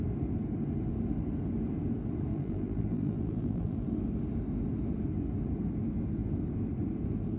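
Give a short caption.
Cabin noise of a Boeing 737 landing.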